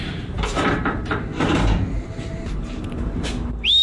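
Sheet-steel radiator core support of a Nissan 240SX S13 being handled and lifted free: a few scraping rustles and small clicks, then near the end a loud high whistle-like squeal that slides down in pitch.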